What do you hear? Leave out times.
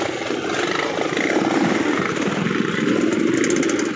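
Motor scooter and motorcycle engines running and idling in slow, packed traffic.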